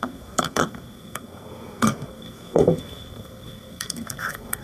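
Handling of glassware and a plastic funnel: a few separate light knocks of glass and plastic, then a run of small clicks as a cap is screwed onto an amber glass bottle.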